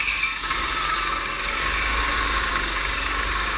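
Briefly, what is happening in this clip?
Go-kart engine running under the driver's throttle through a lap, its pitch rising on the straights and dipping into the corners, heard onboard from the kart in an enclosed concrete hall.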